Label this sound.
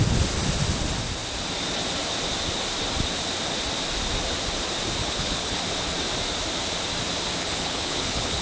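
ambient noise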